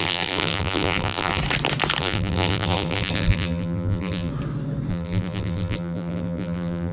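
Plastic baseball card pack wrapper being torn open and crinkled by hand, a dense crackling that dies down about three seconds in.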